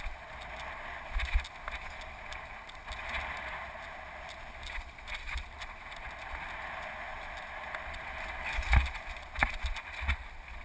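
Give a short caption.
Mountain bike rolling fast down a dirt singletrack, heard from a helmet-mounted camera: a steady rush of wind and tyre rumble.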